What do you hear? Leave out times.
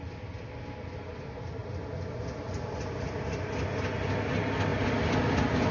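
Two coupled diesel locomotives running light past on the main line.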